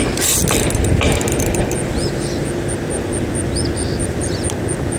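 Handling clicks and knocks from a spinning reel and fishing rod held close to the microphone, loudest about half a second in, with a sharp click near the end. A faint high pulsing, about four a second, runs underneath.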